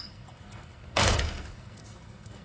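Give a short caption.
A door being worked.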